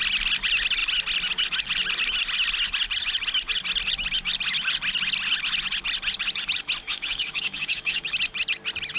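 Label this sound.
nestling birds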